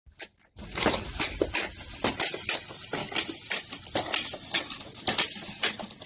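Irregular clicking and rattling of a hand-pushed manual seeder rolling over concrete, its spiked dibbling wheel turning and dropping granules, several clicks a second, starting about half a second in.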